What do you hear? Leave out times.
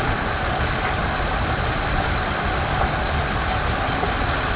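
Steady background room noise: a low, even hum with faint hiss and no distinct events.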